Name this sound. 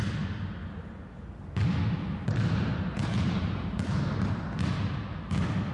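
basketball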